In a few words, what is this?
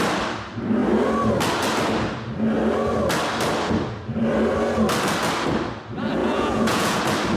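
car engine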